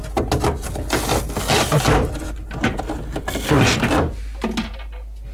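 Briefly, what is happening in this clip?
Pliers breaking and tearing pieces out of the thin back panel of a kitchen sink cabinet.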